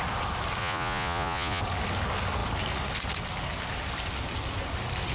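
Garden pond fountain jet splashing steadily back into the water, an even patter like rain on a surface. Two brief ticks come about a second and a half apart.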